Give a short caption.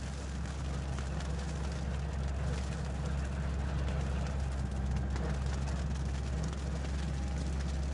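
Kioti tractor's diesel engine running steadily while working a dirt road with a rear implement.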